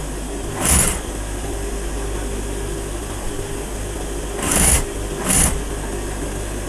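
Industrial sewing machine's motor humming steadily at rest. Over it come a few short rustling bursts and one sharp click as checked cotton fabric is shifted and positioned under the presser foot.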